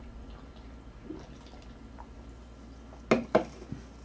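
A man drinking cola from an aluminium can, with faint swallowing and liquid sounds. About three seconds in come two short, loud, sharp sounds in quick succession.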